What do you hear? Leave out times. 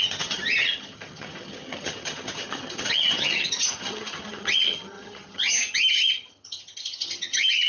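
Cockatiels giving short, harsh screeching calls in repeated bursts, with wings flapping.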